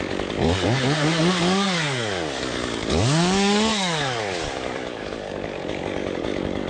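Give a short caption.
Stihl top-handle chainsaw cutting limbs, revved up and let back down in a series of short bursts.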